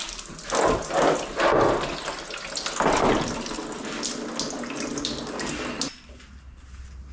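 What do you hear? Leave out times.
Hand tools working on a dirt bike engine as it is taken apart: scraping and clicking metal.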